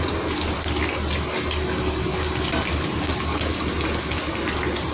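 Paruppu vadai (chana dal fritters) deep-frying in hot oil: a faint, steady sizzle scattered with small crackles. A sharper click comes a little past the middle and another at the very end.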